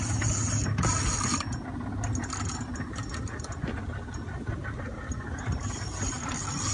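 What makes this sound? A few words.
fishing reel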